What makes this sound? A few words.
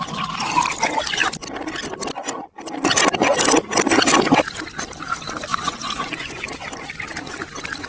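pouring liquid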